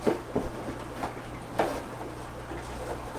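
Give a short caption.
Scattered clicks and knocks of a nylon bag of ceramic bio rings being pushed down into the plastic media basket of an AquaClear 70 hang-on-back filter, a tight fit.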